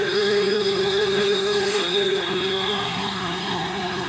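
Canister vacuum cleaner running with a steady motor whine as its hose sucks the air out of a vacuum storage bag through the bag's valve. The whine sinks slightly in pitch over the last couple of seconds.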